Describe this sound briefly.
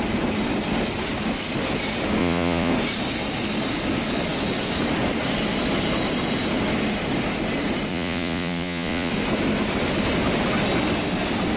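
Triple Crown RoadRailer trailers riding on rail bogies rolling past in a steady stream, the wheels running on the rails with a continuous rumble and clatter, and faint high wheel squeal at times from the tight curve.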